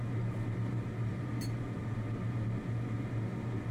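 Steady low machine hum, like a fan or motor running, with one faint tick about one and a half seconds in.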